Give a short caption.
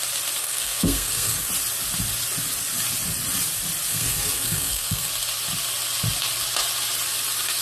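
Chopped onion sizzling steadily in hot oil in a skillet as it sautés toward translucent, with a few sharp clicks.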